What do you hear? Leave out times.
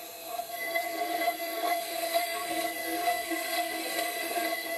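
CNC 6040 router's spindle running with an end mill cutting into an aluminium plate: a steady whine with a high hiss and scraping cutting noise.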